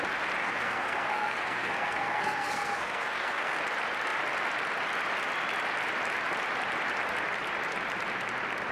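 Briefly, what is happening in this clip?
Concert audience applauding and cheering.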